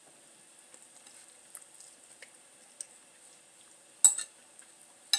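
Metal fork cutting into an omelet and clinking against a plate: a few faint taps, then two sharp clinks about a second apart near the end.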